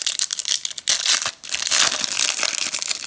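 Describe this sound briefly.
Foil wrapper of a 2018 Optic football trading card pack crinkling and tearing as hands pull it open, in several clumps of sharp crackles.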